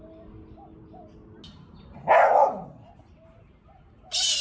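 A dog barks once, loudly, about two seconds in. Near the end a galah gives one short, harsh, high screech.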